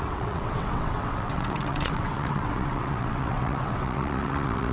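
Steady low rumble of distant motor traffic with a faint engine hum, and a few brief faint clicks about one and a half and two and a half seconds in.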